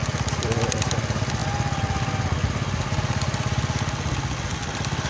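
Small engine running steadily on a moving vehicle, a fast, even chugging of firing strokes with no change in speed.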